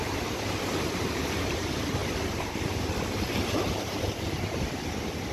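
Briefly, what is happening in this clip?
Ocean surf breaking on rocks and washing through in a steady rush of white water.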